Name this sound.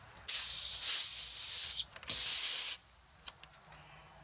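refrigerant leak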